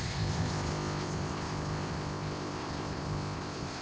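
Steady distant city traffic noise with a constant low hum.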